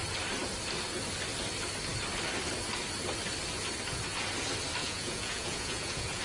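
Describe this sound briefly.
Automatic rotary perfume bottle filler running: a steady hiss with a faint high whine, and light irregular clicks from its pneumatic cylinders and indexing turntable.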